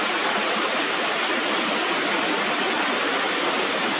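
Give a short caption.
Steady rushing of a small waterfall: water spilling over a raised rubber weir on an irrigation channel.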